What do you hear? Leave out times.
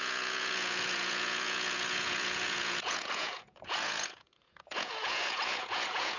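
Milwaukee cordless rotary hammer drilling into concrete, running steadily at one pitch.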